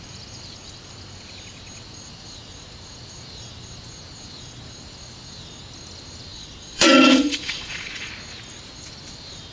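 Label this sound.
rifle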